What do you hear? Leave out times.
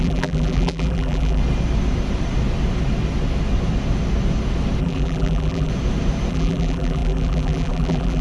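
Steady low drone of running ship's engine-room machinery.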